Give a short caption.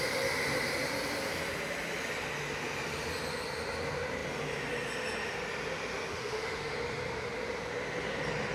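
Electric go-kart motor whining at racing speed, over a steady hiss of tyres on the track. The whine slowly rises and falls as speed changes.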